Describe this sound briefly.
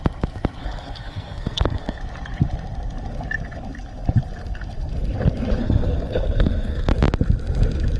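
Water rushing and gurgling around an underwater camera as a freediver swims up from the bottom, with scattered sharp clicks.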